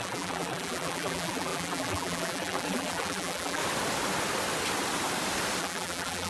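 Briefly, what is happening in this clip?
Steady rush of a mountain stream and small waterfalls.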